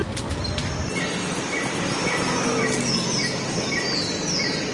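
Outdoor garden ambience: a bird repeats a short chirp about twice a second, with a few higher falling whistles in the middle, over a steady low background hum.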